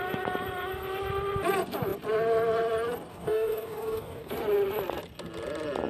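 Traxxas TRX-4 Sport RC crawler's brushed electric motor and geared drivetrain whining. The pitch rises and falls as the throttle is worked, and the whine cuts out briefly several times. A few sharp clicks sound along the way.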